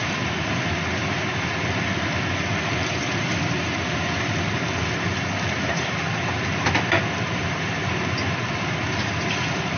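Steady hiss and rumble of a gas stove burner under a wok of broth simmering, with one short click about six and a half seconds in.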